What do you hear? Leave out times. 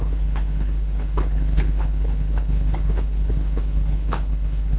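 Playing cards being laid down one after another onto a pile, giving an irregular series of light clicks and taps, over a steady low electrical hum.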